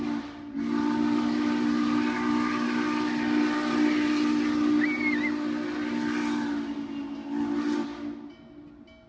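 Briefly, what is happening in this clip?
Norfolk & Western 611, a class J 4-8-4 steam locomotive, blowing its whistle: a short blast.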